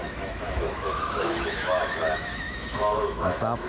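1/8-scale nitro RC buggy engines buzzing around the track, one whine rising in pitch about a second in, with people talking over it.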